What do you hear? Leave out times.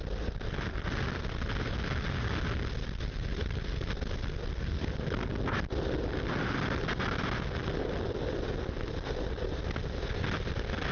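Loud, steady wind rush buffeting a helmet camera's microphone in skydiving freefall, preceded by the roar of the jump plane at its open door.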